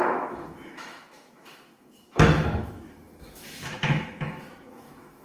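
Lift-up kitchen wall cabinet doors on gas struts being shut and opened, giving several knocks and bangs; the loudest is a sharp bang about two and a half seconds in as a door shuts.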